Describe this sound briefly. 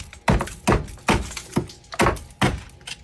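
Close-up crunching of freezer frost being chewed.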